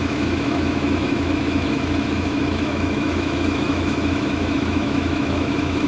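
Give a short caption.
Mercedes-Benz Citaro Facelift city bus's diesel engine idling steadily while the bus stands at a stop.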